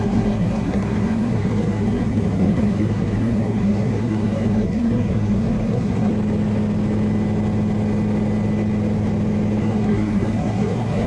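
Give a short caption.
Helicopter in flight heard from inside the cabin: the steady drone of rotors and engine, a loud low hum with a faint high whine above it.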